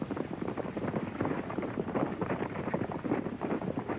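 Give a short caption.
Hoofbeats of several horses at a gallop, a dense clatter over the hiss and hum of an old film soundtrack.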